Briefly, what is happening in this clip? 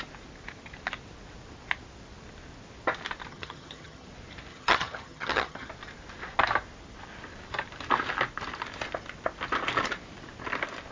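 Irregular taps, clicks and paper rustles of craft supplies being handled and set down on a work desk.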